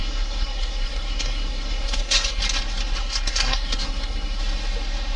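Soft, brief rustles of a paper laser transfer under the fingers as it is pressed onto a polished steel cylinder and lifted off, a few of them in the middle, over a steady low hum.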